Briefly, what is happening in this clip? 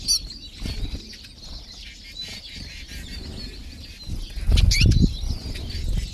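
A flock of Eurasian siskins twittering continuously at a seed feeder, with whirring wingbeats close by as birds flutter in and land.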